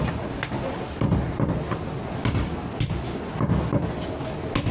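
Heavy butcher's knife chopping through mutton and bone onto a wooden log chopping block: about ten sharp chops, roughly two a second, unevenly spaced.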